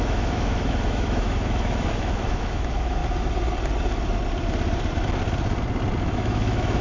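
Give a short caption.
Ducati sportbike's L-twin engine pulling away under throughput of throttle.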